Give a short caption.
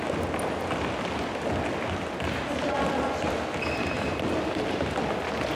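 Many children's footsteps thudding on a sports hall floor as they jog and lift their knees in a group warm-up, with scattered children's voices.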